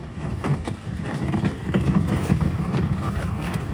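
Wheels of a DeWALT ToughSystem rolling tool-box cart rumbling and rattling over rough dirt and gravel as it is pulled along, with irregular small clicks and knocks.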